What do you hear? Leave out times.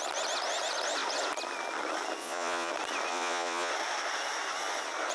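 Skateboard wheels rolling fast over pavement: a steady, loud, rough rush with many short high chirps over the top.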